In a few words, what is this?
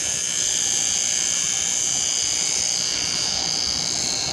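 welding arc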